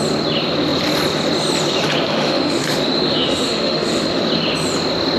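Wooded lakeshore ambience: a steady high insect drone, with a bird repeating a short, falling call every second or so. Two faint clicks come near the middle.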